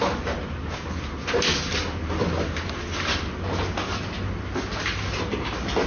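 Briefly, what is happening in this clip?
Scattered light knocks and clicks at irregular intervals over a steady low hum.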